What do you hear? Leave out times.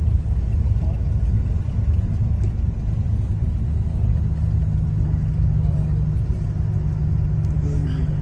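Tour bus running along a road, heard from inside the passenger cabin: a steady low engine and road rumble.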